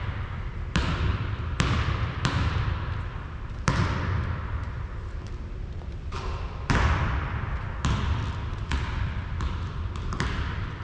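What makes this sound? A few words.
basketball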